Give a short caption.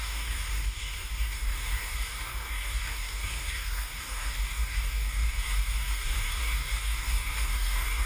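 Wind buffeting a GoPro's microphone at skiing speed, a steady low rumble, with a hiss of skis sliding and carving on snow.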